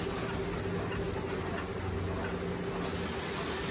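Steady machine hum with a constant hiss and a held mid-pitched tone, unchanging throughout.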